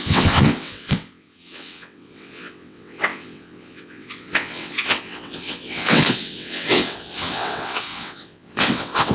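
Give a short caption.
Handling noises from fitting small sheet covers over model railway crossing signals: irregular crinkling and tearing.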